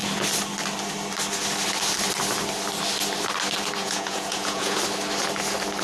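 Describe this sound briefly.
Plastic packaging and paper of a cross-stitch kit crinkling and rustling irregularly as it is handled and unpacked.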